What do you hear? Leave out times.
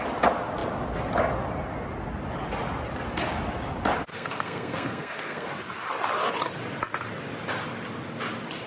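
Skateboard wheels rolling on smooth concrete.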